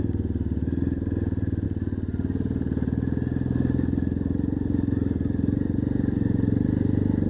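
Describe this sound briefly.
Honda XR 150's single-cylinder four-stroke engine running while the bike is ridden slowly.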